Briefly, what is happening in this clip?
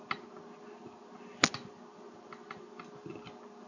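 iMac G4 finishing its boot to the desktop.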